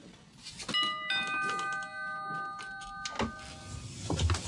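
Doorbell chime: two bell notes struck in quick succession about a second in, ringing on together for a couple of seconds and dying away, followed by a sharp click.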